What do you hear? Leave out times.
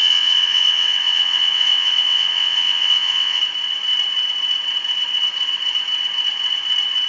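Bachmann Class 20 model locomotive's DCC sound decoder playing the diesel engine sound through its small on-board speaker: a high, steady whine over a mechanical buzz.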